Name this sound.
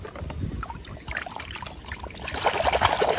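water splashing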